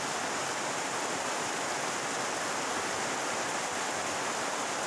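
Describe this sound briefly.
Heavy rain pouring down onto a pond and the surrounding vegetation, a loud, dense, unbroken hiss of water.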